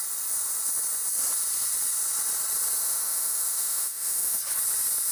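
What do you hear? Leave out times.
Handheld plasma cutter cutting steel plate: a steady hiss of the arc and compressed air.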